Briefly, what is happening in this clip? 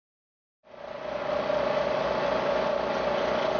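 Machine tool cutting metal: a steady, high whine over a running motor with a fast low pulsing underneath.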